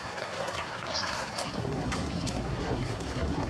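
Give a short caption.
Water sounds of a European otter swimming in a stream.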